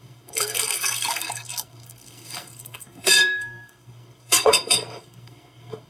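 A cup of water poured into a steel pot of oil, a splashing hiss of about a second. About halfway, one sharp ringing clink of the glass cup against the pot, then a few quicker knocks near the end.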